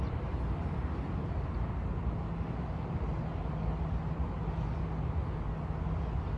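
Wind buffeting the microphone: a steady low rush with no distinct events.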